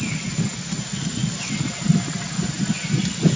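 Outdoor ambience: short falling animal calls repeated every second or so, over a steady high-pitched whine and an irregular low rumble.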